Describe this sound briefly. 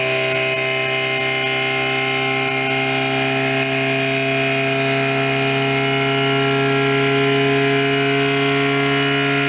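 Air-cooled flat-four engine of a 1955 VW Beetle run under full throttle on a chassis dynamometer, revving up with pitch climbing.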